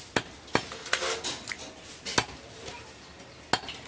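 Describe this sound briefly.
Butcher's cleaver chopping goat meat on a thick wooden log block: about nine sharp chops at an uneven pace.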